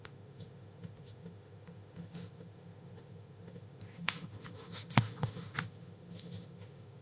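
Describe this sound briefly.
A steady low hum, with scattered small clicks and short rustles from a newly hatched chick stirring in wood shavings among the eggs.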